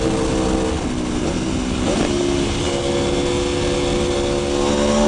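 Aprilia Tuono V4 Factory's V4 engine pulling on the road. Its pitch climbs gradually through the second half as the bike accelerates, over a low rush of wind noise.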